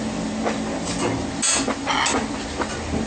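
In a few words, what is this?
noodle slurping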